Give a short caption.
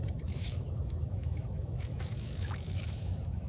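A steady low rumble with a few brief, hissy scraping sounds over it.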